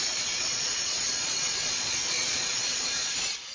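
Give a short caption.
Electric angle grinder cutting and grinding steel on a dump truck's old exhaust, sparks flying.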